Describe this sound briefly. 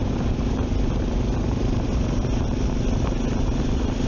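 Engine of a small open vehicle running steadily as it drives along a road, with a steady drone and heavy rumble.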